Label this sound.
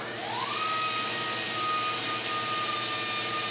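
motor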